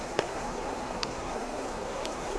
Rgere was heavy snowing through the last night. The trees are covered in snow...
Utenos rajono savivaldybė, Utenos apskritis, Lietuva, 27 January, ~17:00